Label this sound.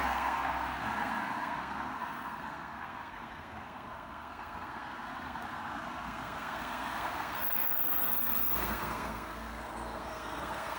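road traffic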